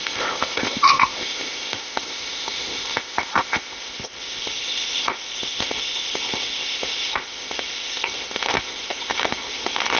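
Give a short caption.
Irregular sharp knocks and taps of bamboo being worked by hand. Single strikes are scattered throughout.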